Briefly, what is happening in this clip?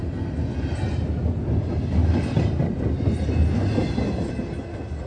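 Double-stack intermodal freight cars rolling past a grade crossing: a steady rumble with rhythmic clickety-clack of steel wheels over the rail joints.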